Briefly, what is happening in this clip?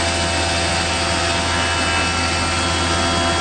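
20-inch thickness planer running steadily with a walnut board feeding through it: a loud, even machine hum with steady tones.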